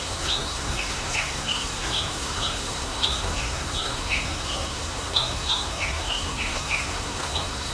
Minamizakura, Yasu City, Shiga Prefecture, Japan - Japanese bush warbler, pheasant, and crows
Recorded on a Sunday afternoon in a small bamboo grove along Yasugawa (river) with a Sony PCM-M10 recorder. Processed with Audacity on Fedora Linux: trimmed length to 10 minutes, applied high-pass filter (6dB/octave at 1000Hz), and normalized.